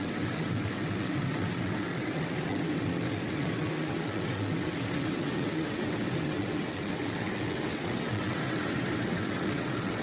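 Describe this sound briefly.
Märklin H0 model trains running on the layout: a steady mechanical hum of small electric motors and wheels rolling on metal rails.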